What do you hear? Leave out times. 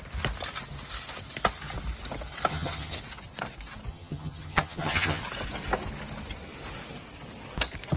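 A team of Belgian draft horses moving in harness: a steady run of irregular hoof falls and knocks.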